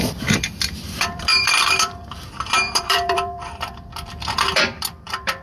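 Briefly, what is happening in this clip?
Metal hand tools clinking and clattering, several knocks ringing on briefly, as a wrench and socket are handled and fitted onto a canister-style oil filter housing to loosen it.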